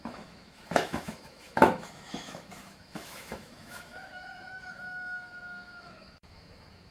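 A rooster crows once in the background, a long held call of about two seconds that dips slightly at its end. Earlier come two sharp knocks, close by.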